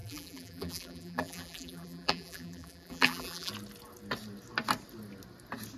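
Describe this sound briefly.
A pot of chicken curry with cabbage, carrots and potatoes simmering faintly, the broth bubbling with scattered soft pops.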